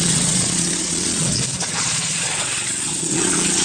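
Chinese 110 cc quad bike's small single-cylinder engine running while it is ridden; the engine note falls off about a second in and picks up again near the end.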